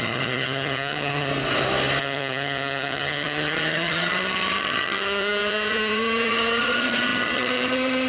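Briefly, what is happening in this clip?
Onboard sound of a TAG kart's 125cc two-stroke engine at race speed.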